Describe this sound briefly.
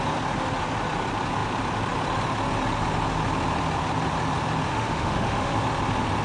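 Cummins M11 10.8-litre inline-six turbo diesel in a mixer truck idling steadily.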